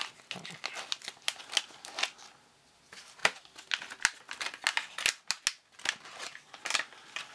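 Crinkling and rustling of a resealable plastic card pouch being handled while a stack of playing cards is pulled out of it, in a run of short, sharp crackles with a brief pause partway through.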